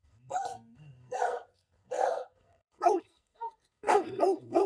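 Dogs barking fiercely in warning: single barks about once a second, then from about two-thirds of the way in a fast run of barks, about three a second.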